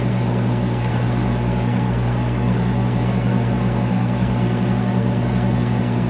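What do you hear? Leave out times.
Microwave oven running: a steady, unchanging electrical hum with a whirring noise behind it.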